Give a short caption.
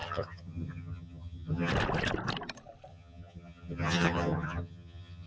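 Seawater sloshing and gurgling against a camera at the surface, with irregular splashes.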